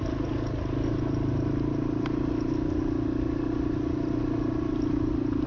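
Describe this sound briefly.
2003 Yamaha XT225's air-cooled single-cylinder four-stroke engine running steadily as the motorcycle is ridden.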